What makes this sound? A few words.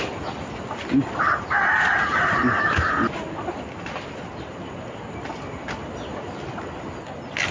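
rooster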